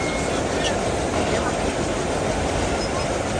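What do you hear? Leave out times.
Vintage BMT Standard subway car running at speed through a tunnel, heard from inside the car. The steady, loud rumble of its wheels and running gear on the rails does not let up.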